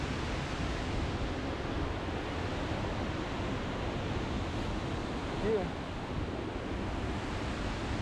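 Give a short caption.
Burney Falls, a tall waterfall, pouring into its plunge pool close by: a steady, even rush of falling water, with a few brief knocks.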